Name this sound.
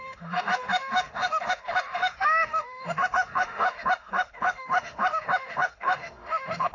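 goose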